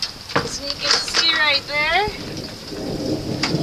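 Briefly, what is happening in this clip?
Steady rain hiss with many scattered sharp taps and knocks, including plastic clunks from handling the housing of a stormwater autosampler as it is opened to reach its bottle carousel.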